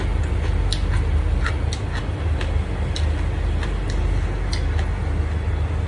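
Chewing and small wet mouth clicks and smacks as rice and fried omelette are eaten by hand, scattered irregularly over a steady low hum.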